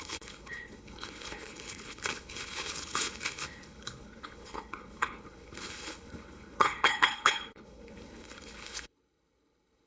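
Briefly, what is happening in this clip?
Plastic zip-top bag of frozen yogurt starter crinkling and rustling as it is handled and opened by hand.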